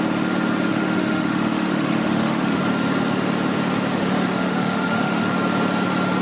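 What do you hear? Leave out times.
Standing locomotive running: a steady rushing hum with a constant high whine.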